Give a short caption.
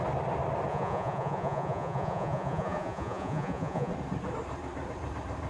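Sotetsu 7000 series electric train heard from inside a car: wheels rumbling and clicking over rail joints.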